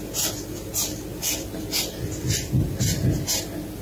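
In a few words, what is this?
marker pen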